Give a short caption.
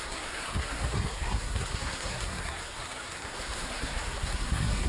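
Sea water washing and lapping against shore rocks.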